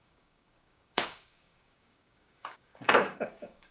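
A sharp pop about a second in, fading quickly, then several short clicks and hisses near the end, from the hand air pump's hose and fitting being handled on an RC jet's pneumatic landing-gear line charged to 80 PSI.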